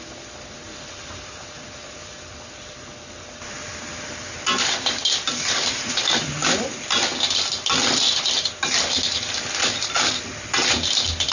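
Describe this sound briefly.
A long metal spatula stirring siput mata merah snails in their shells through sambal in a wok: the spatula scrapes the pan and the shells clatter, with rapid irregular clicks and scrapes.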